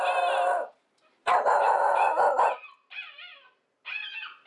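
Shiba Inu barking and howling: two long drawn-out cries of about a second each, then short wavering yips near the end.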